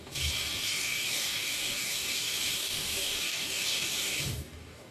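Bathroom sink tap running in a steady stream for about four seconds, then shut off with a soft low thump.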